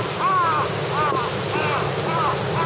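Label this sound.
crow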